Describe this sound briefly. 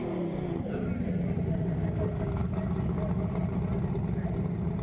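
Drag racing car's engine at full throttle, heard from an onboard camera, climbing in pitch through several gear changes.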